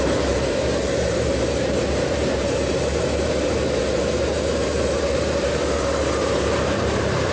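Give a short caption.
Sawmill band saw and its motor running steadily with a low hum as timber is fed along the carriage.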